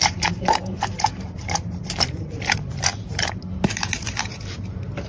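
Pieces of paneer tikka, capsicum and onion tossed in a stainless steel bowl, giving a run of quick irregular clicks and light knocks against the steel, about three or four a second, with one sharper knock just under a second in.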